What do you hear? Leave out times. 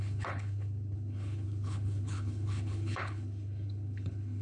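Chef's knife cutting the peel off a butternut squash on a wooden chopping board.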